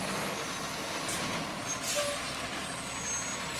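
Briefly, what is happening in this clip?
Diesel engine of a garbage truck running steadily as the truck stops at the curb and its lift arm empties a yard-waste cart.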